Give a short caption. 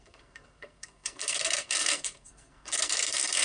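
A microphone being pushed through the holder on a boom stand: short bursts of rubbing and scraping as it slides in, with small clicks between them.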